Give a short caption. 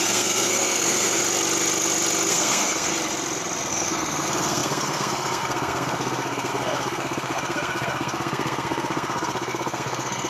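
Small gas engine of a portable band sawmill running steadily at cutting speed as the saw goes through the log.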